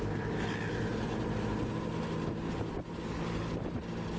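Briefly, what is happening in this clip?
Auto-rickshaw's small engine running steadily as it drives, heard from inside the open cab with road noise.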